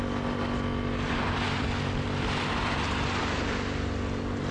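Small waves washing up on a sandy, pebbly beach in a few swells, over the steady hum of an engine running.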